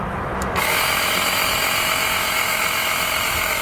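Cordless tire inflator's small electric compressor running steadily on a truck's rear airbag, filling it toward a 5 psi setting. The sound sets in right at the start and fills out with a hissing buzz under a second in.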